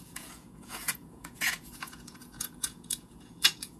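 Irregular clicks and clacks from a baseball-bat steering wheel lock being handled and locked, with the sharpest click about three and a half seconds in.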